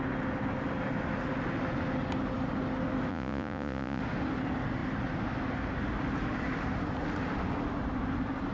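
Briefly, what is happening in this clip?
Distant diesel-hauled freight train crossing a river bridge: a steady rumble with a low, even hum.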